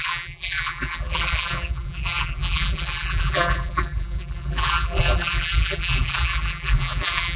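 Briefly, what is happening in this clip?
Knife cutting fruit on a cutting board: irregular, quick taps and clicks of the blade meeting the board.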